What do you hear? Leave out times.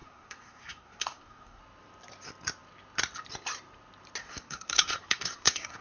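Metal table knife scraping and clicking inside a beef bone as the marrow is dug out.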